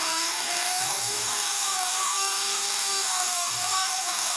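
Compressed air blasting through a turbocharger, a loud steady hiss, with the spinning turbine and compressor wheels whining in a pitch that drifts slowly up and down.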